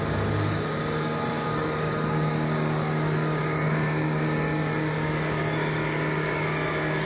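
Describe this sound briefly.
Hunkeler paper-finishing line running steadily at a slow tick-over of about 70 metres per minute, a continuous mechanical hum with several steady tones and a few faint clicks.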